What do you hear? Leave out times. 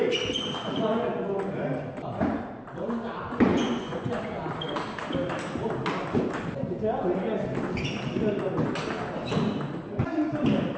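Table tennis rallies: the celluloid ball clicking sharply off the rubber rackets and bouncing on the table in quick series, with people's voices in the room.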